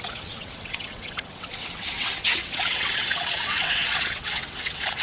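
Water poured from a plastic bottle trickling over a chicken's foot and splashing into the pool of water below, rinsing the foot clean before a bumblefoot abscess is treated.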